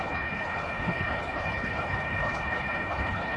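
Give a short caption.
Amtrak P42DC-hauled passenger train approaching at speed, its running noise building steadily.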